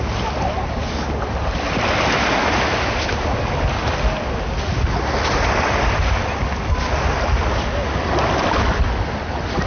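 Small waves washing onto a sandy shore, swelling and easing every few seconds, with wind on the microphone.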